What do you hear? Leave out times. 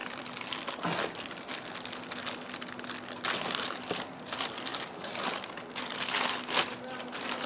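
Sealed clear plastic bag crinkling and crackling as a gloved hand opens it and works a part out of it, in irregular bursts.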